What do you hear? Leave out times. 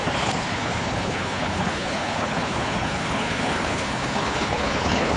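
Road traffic passing on a busy multi-lane road: a steady rush of tyres and engines.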